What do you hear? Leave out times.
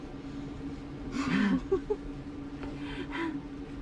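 Women giggling.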